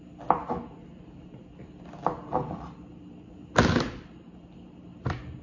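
Several separate knocks and clatters of things being handled on a kitchen counter. The loudest is a short clatter about three and a half seconds in.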